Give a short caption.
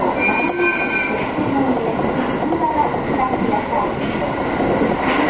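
JR 701 series electric train heard from inside the passenger car while running: steady wheel-on-rail noise with a rhythmic clatter over the rail joints.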